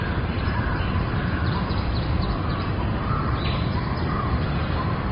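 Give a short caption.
Outdoor ambience of several birds calling over and over, with short calls and thinner high chirps, over a steady low rumble of background noise.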